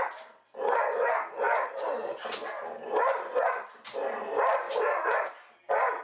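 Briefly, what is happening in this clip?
Airedale terrier barking continuously in quick, repeated barks with only brief pauses, mixed with his own recorded barking played back on the TV he is barking at.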